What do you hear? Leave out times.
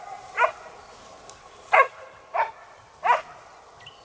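Pig-hunting dog barking, about eight short barks with uneven gaps, some fainter than others: the sign that it has found and is baying a wild pig.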